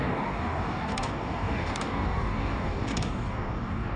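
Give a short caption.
Steady rumble of a distant Boeing 787-9 airliner's jet engines as it lands, mixed with road traffic noise. A few faint, sharp clicks come at uneven intervals.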